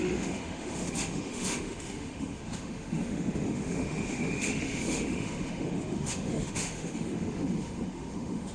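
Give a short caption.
Passenger train carriages rolling past as the train arrives: a steady rumble of wheels on rail, with sharp clacks, often in close pairs, as the wheels cross the rail joints.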